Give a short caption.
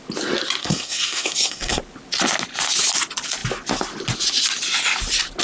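Thin clear plastic penny sleeves crinkling and rustling as trading cards are slid into them, in many short, irregular rustles.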